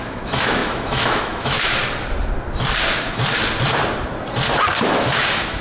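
Airsoft AK-47 replica rifle firing single shots, about ten in a row at an uneven pace of one to two a second. Each shot is a sharp crack with a short ringing tail.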